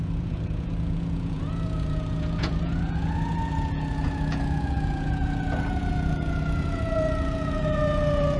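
A siren sounds in the distance: it rises about two and a half seconds in, then slides slowly down in pitch through the rest. Underneath it, a vehicle engine idles steadily close by, and there is one sharp knock near two and a half seconds in.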